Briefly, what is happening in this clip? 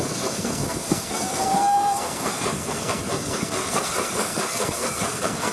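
Peppercorn A1 Pacific steam locomotive 60163 Tornado running along the line, heard from the footplate: a steady rush of exhaust, motion and rail noise mixed with wind.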